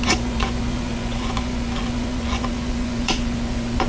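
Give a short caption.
A handful of faint, irregular computer mouse clicks over a low steady hum.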